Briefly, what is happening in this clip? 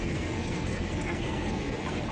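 A large flock of 27-day-old broiler chickens chirping and clucking in many short overlapping calls, over the steady low hum of the closed house's ventilation fans.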